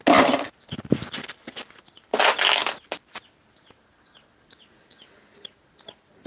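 A small bird chirping over and over, short high chirps about two to three a second, clearest in the second half. Two loud, short noisy bursts come in the first half.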